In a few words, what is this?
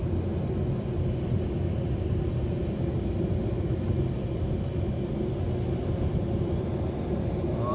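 car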